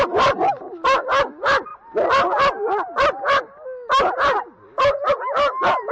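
A harnessed sled dog team barking loudly, several dogs at once in quick repeated barks, with high whines and yelps wavering up and down between the barks.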